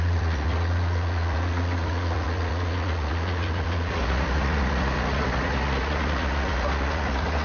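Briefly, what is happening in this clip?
Yanmar mini excavator's diesel engine running steadily under hydraulic load as the machine is driven on its tracks in a tracking test.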